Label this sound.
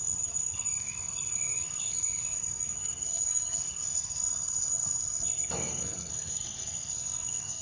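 insects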